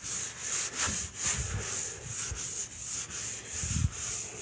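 A cloth being rubbed back and forth over a wet, freshly wet-sanded car hood, wiping off the sanding slurry, in steady strokes about three a second. A few dull low knocks come between the strokes.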